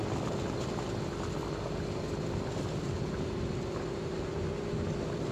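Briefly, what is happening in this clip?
Car driving along a concrete road, heard from inside the cabin: a steady engine drone with tyre and road noise.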